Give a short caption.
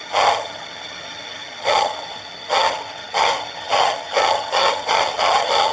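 Sound-equipped HO-scale 3800-class 2-10-4 steam locomotive model #3829 starting its train.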